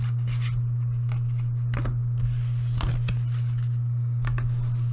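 Trading cards being handled and laid down on a playmat: a few short scrapes and snaps, the loudest about three seconds in, over a steady low hum.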